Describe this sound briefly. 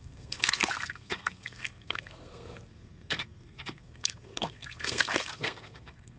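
A hand splashing and sloshing in shallow muddy water in irregular bursts.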